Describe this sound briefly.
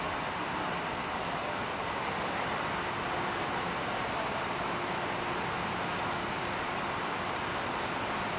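Steady rushing noise of an underground metro platform, ventilation and general station bustle.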